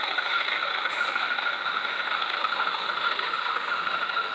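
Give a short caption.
Model Class 37 diesel locomotive 37114 running.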